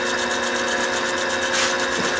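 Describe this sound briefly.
Small CNC milling machine's spindle running while a fine end mill cuts a shallow key slot in a brass tube on a slow feed: a steady motor whine with a fast, even pulsing hiss from the cut.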